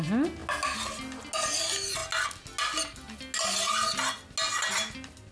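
A metal utensil scraping tomato sauce out of a stainless steel pan into a baking dish, in a series of short scraping strokes.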